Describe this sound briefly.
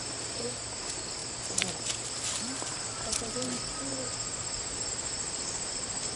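A steady, high-pitched chorus of insects chirring, with a few short sharp clicks scattered through it.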